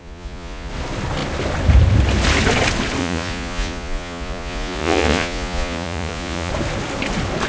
Sea (swirl)
Field-recording, Sea, Swirl, Waves